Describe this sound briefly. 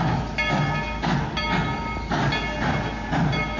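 Steam locomotive running with a rhythmic chuffing beat over steady steam hiss.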